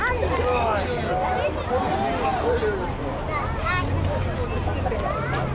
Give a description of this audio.
a rollercoster for one person at a time, the cart were pulled to a high point and took than his way along the rails